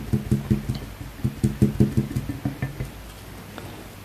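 Wet flat sponge dabbing a freshly painted metal number plate: a quick run of faint soft taps, about five a second, that stops about three seconds in.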